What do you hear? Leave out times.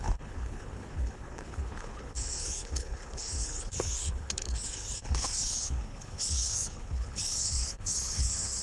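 Aerosol spray paint can hissing in a run of short sprays and a few longer ones.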